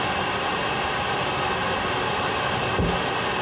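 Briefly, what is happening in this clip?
Steady even hiss of background noise.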